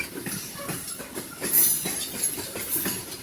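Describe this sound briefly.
A freight train of tank wagons rolling slowly along the track, its wheels knocking and clacking over the rail joints in a steady, irregular run of knocks and rattles.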